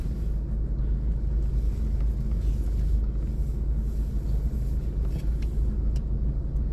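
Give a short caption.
Steady low engine rumble heard from inside a car cabin while it creeps along a ferry's enclosed car deck.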